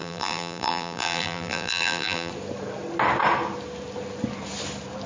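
Wooden spoon stirring soup in a metal pot, knocking against the pot's sides in a run of about ten clinks with a brief metallic ring, stopping about three and a half seconds in. The soup is being stirred steadily as cornflour slurry is added to thicken it.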